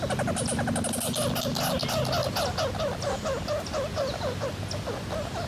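Red squirrel's territorial rattle: a fast run of short, downward-sliding chattering notes that gradually slows.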